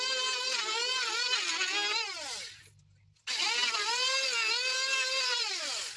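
Electric hand planer cutting along the edge of old wooden door timber: a loud motor whine that dips and wavers under the cut, winds down with falling pitch about two seconds in, starts up again about a second later, and winds down once more near the end.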